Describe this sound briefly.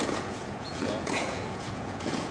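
Tennis rally: a ball struck back and forth with rackets.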